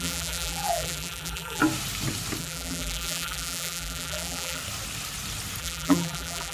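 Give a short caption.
Sliced onions sizzling in hot oil in a nonstick pot as they fry toward brown, stirred with a wooden spoon.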